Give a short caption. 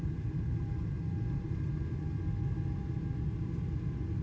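Steady jet engine rumble of a Boeing 777-300ER's GE90 engines, heard inside the cabin during the takeoff phase.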